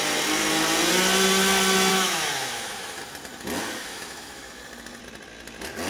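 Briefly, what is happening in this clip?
A handheld chainsaw running, its engine revved up and down again and again.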